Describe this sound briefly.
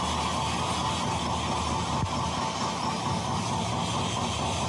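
Factory machinery running steadily with a constant motor whine.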